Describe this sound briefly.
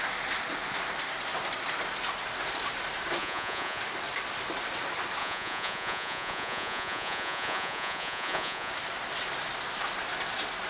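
Water from a turtle tank's filter splashing and pattering steadily onto the water surface, with a constant crackle of small drops.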